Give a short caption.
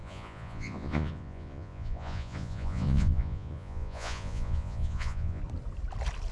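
Shikara being paddled across calm lake water.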